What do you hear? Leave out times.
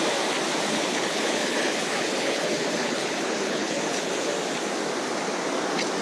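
A steady rushing noise, even and unbroken.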